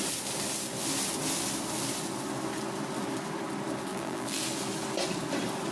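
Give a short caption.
Sliced conch meat and green onions sizzling in hot oil in a wok, stir-fried with wooden chopsticks. The sizzle swells louder at times, and the chopsticks knock and scrape against the wok now and then.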